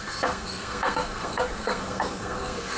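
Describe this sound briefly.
Cubes of paneer dropped a few at a time into hot ghee in an aluminium pressure cooker: about nine faint, irregular taps and pops over a faint sizzle.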